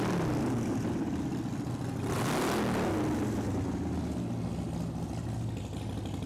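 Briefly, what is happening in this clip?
2015 Harley-Davidson Sportster Forty-Eight's 1202 cc air-cooled V-twin, breathing through Vance & Hines pipes, running at a loud idle.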